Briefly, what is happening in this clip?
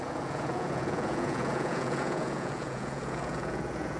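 Helicopter flying low overhead, its rotor and engine running with a loud, steady noise.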